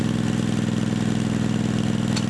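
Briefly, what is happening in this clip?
Vanguard 16 HP V-twin engine of a Snapper riding mower running steadily and evenly.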